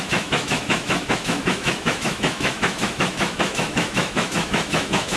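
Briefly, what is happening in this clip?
GWR 4200 Class 2-8-0T steam tank engine no. 4247 working hard up a gradient.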